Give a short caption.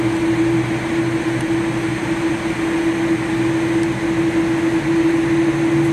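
Jet airliner cabin noise while taxiing: a steady rushing hum with a constant droning tone.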